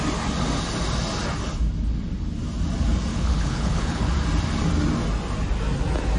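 High-pressure water jets of a Ryko Radius HT touchless car wash spraying the car during the rinse, heard from inside the cabin as a steady hiss over a deep rumble. The hiss drops away about one and a half seconds in as the spray moves off, then builds back.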